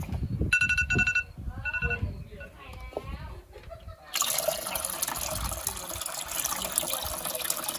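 A few handling knocks, then a phone timer alarm beeps in two short runs, about a half and one and a half seconds in. From about four and a half seconds in, water pours steadily from the spout of a Lab-Box 120 film developing tank into an enamel pot.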